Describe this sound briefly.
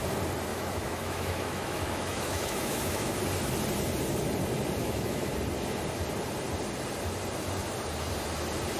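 Ocean surf breaking and washing up a sandy beach: a continuous rushing that swells and eases as the waves come in and draw back.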